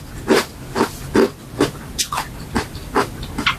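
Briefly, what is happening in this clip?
Crunching and chewing of crisp dried fruit and vegetable chips.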